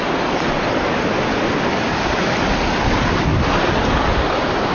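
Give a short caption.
Steady rush of a shallow, riffled river's current, with a few short knocks and rustles from footsteps through streamside brush and rock.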